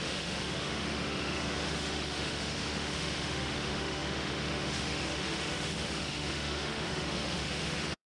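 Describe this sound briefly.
Tracked stump grinder's engine running steadily at high speed.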